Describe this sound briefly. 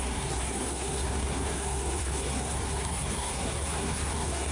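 Tractor engine running steadily while it drives a tractor-mounted wheat harvester at work, the engine's low hum mixed with the constant high hiss of the threshing and cutting machinery.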